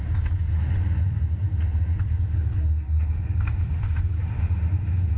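Fireworks display: a continuous deep rumble, with faint scattered crackles and pops from the spark fountains.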